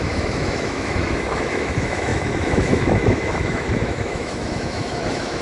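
Wind buffeting the microphone: a low, irregular rumble that swells slightly about halfway through, with a faint steady high whine underneath.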